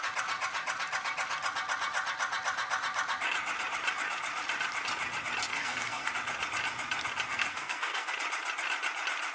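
Small electric motor of a model tractor running steadily and turning a miniature flour mill through a belt, with a fast, even rattle as the mill grinds wheat.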